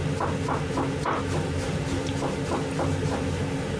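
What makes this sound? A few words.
dishes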